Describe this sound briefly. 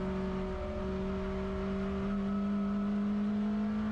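TVR Vixen race car's engine heard from inside the cockpit at racing speed.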